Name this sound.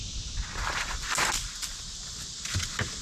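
knocks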